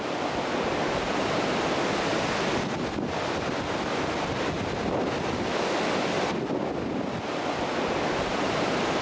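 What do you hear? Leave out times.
Storm-driven surf breaking on the shore, with strong wind hitting the microphone in a dense, steady rush that eases briefly a couple of times.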